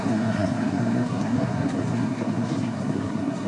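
Glass electric kettle at a rolling boil: a steady, low rumble of boiling water.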